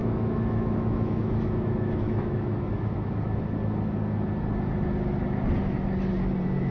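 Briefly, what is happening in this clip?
Cabin sound of a Mercedes-Benz O530G Citaro C2 articulated city bus under way: a steady low drone from the diesel engine and driveline with road rumble.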